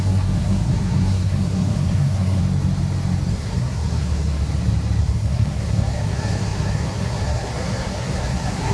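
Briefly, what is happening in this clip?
Cessna 150's four-cylinder Continental O-200 engine and propeller running at low power, heard from inside the cabin as a steady drone.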